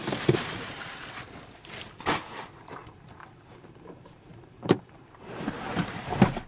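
A bag rustling as it is lifted out of a truck camper's storage compartment, then a few sharp knocks and clunks as a plastic storage bin of firewood, strapped with a bungee cord, is handled and pulled out.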